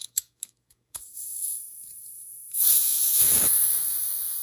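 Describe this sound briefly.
Sharp metallic clicks as a CO2 cartridge is handled and seated in a CO2 airgun's cartridge housing.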